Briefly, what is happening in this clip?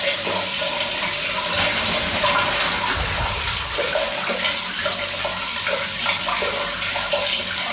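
Water running steadily, an even hiss throughout, with a few faint clicks.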